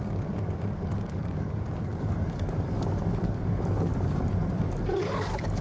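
Car running along a snowy street, heard from inside the cabin: a steady low rumble of engine and road noise.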